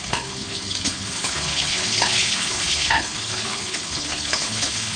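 Sliced onions and green chillies sizzling in hot oil in a kadhai, with a steel spoon clicking and scraping against the pan as they are stirred. The sizzle swells in the middle.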